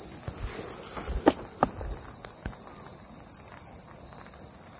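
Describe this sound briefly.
Insects calling in a steady, unbroken high-pitched drone.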